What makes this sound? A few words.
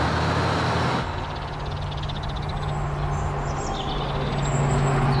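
bus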